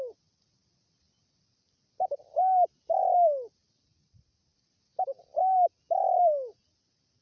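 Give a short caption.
Spotted dove cooing.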